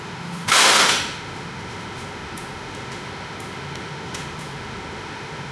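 Light metallic clicks from bolts being taken out of an automatic transmission valve body, with one sudden loud burst of noise about half a second in that fades within about half a second.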